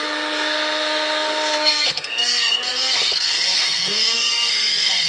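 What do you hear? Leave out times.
Angle grinder with a cut-off wheel cutting into a cast aluminium Honda H22 intake manifold.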